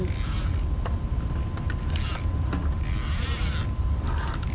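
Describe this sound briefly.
Makita rotary polisher running with its pad pressed to the painted deckhead of a yacht, a steady motor hum with a faint whine and intermittent swishing as the pad rubs over the paint.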